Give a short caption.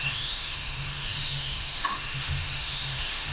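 Electric radio-controlled model F1 cars racing, their motors whining in a high pitch that rises and falls as they speed up and slow down, over a steady low hum.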